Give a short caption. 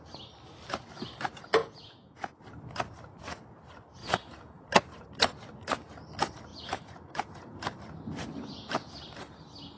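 Hand grass shears snipping through grass blades.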